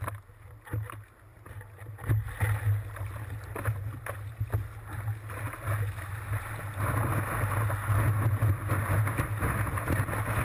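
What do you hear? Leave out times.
Sea water rushing and splashing around a board-mounted camera while a rider lies prone on the board in breaking whitewater, under a heavy low rumble of water and wind buffeting the camera.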